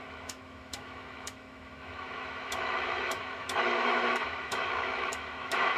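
Radio receiver static hissing from a speaker, passing through the Palomar 90A amplifier's receive preamp. It swells louder twice, over a steady low hum and a faint tick about twice a second.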